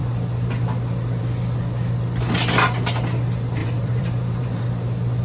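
Heavy bag struck once, hard, about two and a half seconds in, with a few fainter knocks before and after, over a steady low hum.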